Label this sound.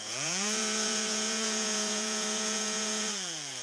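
chainsaw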